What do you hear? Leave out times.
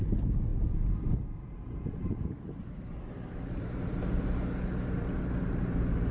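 Car engine and road noise heard from inside the cabin while driving in city traffic.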